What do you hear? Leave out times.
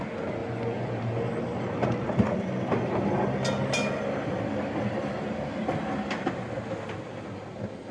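London County Council tram 106, an open-top double-deck electric tram, running past on its rails: a steady rumble of wheels on track that grows louder as it draws alongside.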